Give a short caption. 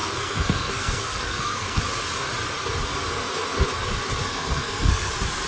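Handheld hair dryer blowing hot air in a steady hiss, with a few soft low bumps now and then.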